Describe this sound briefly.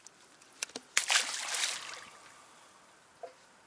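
Water splashing and sloshing in irregular bursts as a small striped bass on the line thrashes at the surface beside the boat hull.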